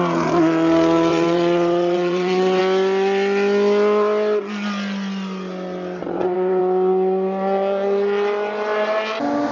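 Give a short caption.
Osella PA9/90 sports-prototype race car engine at full throttle, its pitch climbing through each gear and dropping sharply at every gear change, a dozen or so shifts in all.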